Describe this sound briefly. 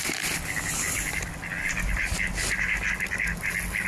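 A flock of mallard ducks quacking and calling, with short calls coming in quick runs throughout.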